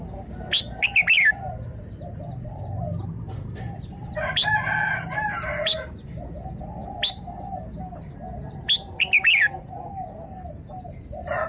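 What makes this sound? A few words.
bulbul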